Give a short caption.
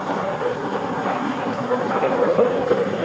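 Rebuilt LMS Royal Scot class three-cylinder 4-6-0 No. 46115 Scots Guardsman working hard on a steep climb, its exhaust running on in a steady, dense noise.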